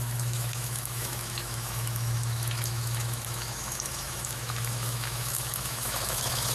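Battered crappie and bluegill fillets deep-frying in hot oil: a steady bubbling sizzle with scattered crackling pops. A steady low hum runs underneath.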